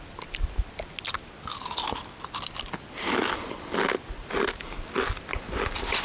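Dry Raisin Bran flakes being chewed close to the microphone, with no milk: scattered crisp crunches at first, then a steady run of loud crunching from about two and a half seconds in.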